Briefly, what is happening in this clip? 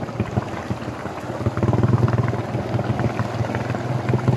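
Two-wheel hand tractor's single-cylinder diesel engine chugging steadily as it wades through floodwater.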